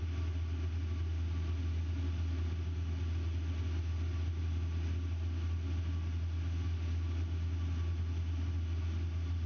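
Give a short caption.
Van's RV-4 light aircraft's piston engine and propeller running steadily in flight, heard inside the cockpit as a loud, even, deep drone.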